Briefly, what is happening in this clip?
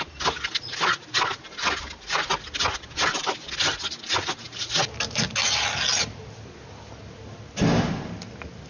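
Kitchen knife chopping iceberg lettuce on a plastic cutting board.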